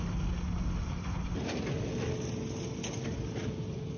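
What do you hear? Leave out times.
A John Deere tractor pulling a New Holland big square baler while baling, its engine running under load and the baler's pickup and plunger working, with a steady whine over the machinery noise. The noise swells as the outfit passes close.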